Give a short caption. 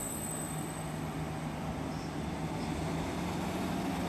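Korail RDC Mugunghwa diesel railcar train moving through the station: steady diesel engine hum under wheel-on-rail noise that grows gradually louder.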